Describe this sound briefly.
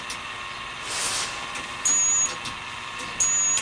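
Six short, high-pitched beeps at irregular intervals from a lifter's high-voltage power supply, sounding at its drive frequency, over a faint steady whine. The beeps come as the thinned air in the vacuum chamber breaks down into purple glow discharge.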